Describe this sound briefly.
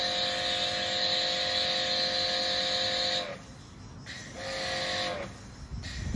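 Karcher K7 pressure washer running steadily, its pump whining under the hiss of water spraying through an MJJC foam cannon. The cannon has its nozzle drilled out to 1.5 mm and passes too much water to make foam.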